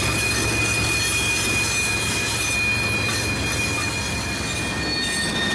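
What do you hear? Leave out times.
Freight train passing at close range.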